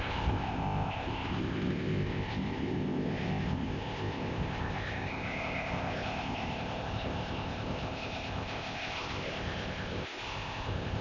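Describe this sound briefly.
Small two-stroke moped engine running hard at high revs, its pitch falling and climbing several times as the throttle is worked.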